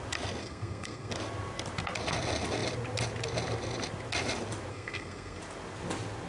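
Handling noise: scattered light clicks and taps with a soft rustle as hands fiddle with a small object close to the microphone.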